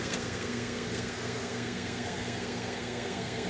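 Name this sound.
hum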